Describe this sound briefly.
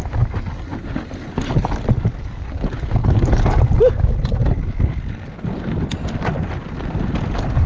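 Mountain bike ridden down a rough, rocky trail: steady wind buffeting on the helmet camera's microphone, swelling and dropping with speed, over tyres on dirt and stones and the bike rattling and knocking across bumps.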